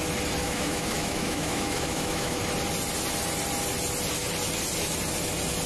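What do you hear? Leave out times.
Steady machine noise: a constant rushing hiss with a faint, unchanging hum underneath, from a running machine.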